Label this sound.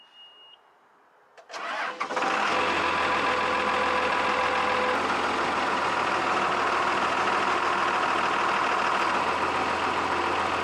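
tractor engine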